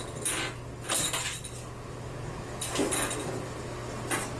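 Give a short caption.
A cat batting a small plastic toy and a plastic cup around an empty bathtub: the toys skitter, rattle and knock against the tub in bursts of clattering.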